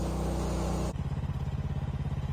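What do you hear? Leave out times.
Woodland Mills HM126 portable bandsaw mill's gas engine running steadily while the saw head is pushed through a log.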